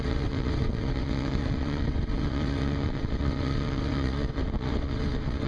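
Motorboat engine running steadily at towing speed, a continuous hum with the rush of the churning wake water over it.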